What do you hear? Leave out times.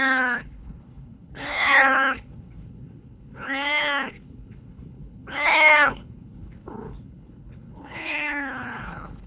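Brown tabby cat meowing loudly over and over.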